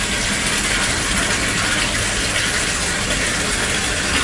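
Steady splashing of water running into a pond from a pump's return line.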